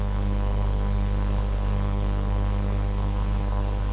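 Steady electrical mains hum with a layer of hiss, background noise of the narration's recording setup, unchanging throughout.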